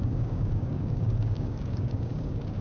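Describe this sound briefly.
Steady low rumble of wind on the microphone, mixed with the distant drone of a radio-controlled Dewoitine D.26 scale model airplane flying overhead.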